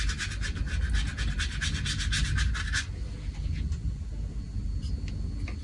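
Watercolour paintbrush scrubbed rapidly back and forth on watercolour paper, blending wet paint, about eight strokes a second; the brushing stops about halfway through.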